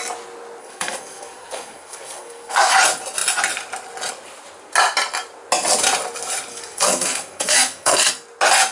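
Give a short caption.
Metal spatula and spoon scraping and knocking against a nonstick frying pan and a bowl, in irregular clusters of clatter with short pauses between them.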